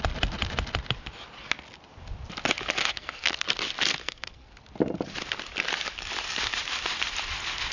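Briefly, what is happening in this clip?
A bag crinkling as flour is shaken out of it into a stainless steel bowl.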